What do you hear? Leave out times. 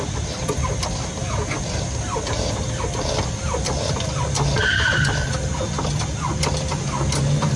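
Hydraulic floor jack being pumped by its handle, lifting a car: a long run of clicks and squeaks over a steady low rumble.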